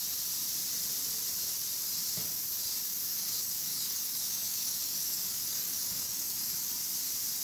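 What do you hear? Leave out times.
A chorus of summer cicadas: a steady, high, unbroken hiss.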